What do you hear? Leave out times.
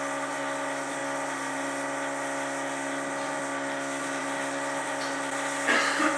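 Electric drill from a nearby apartment, running without a break as a steady whine over a low hum.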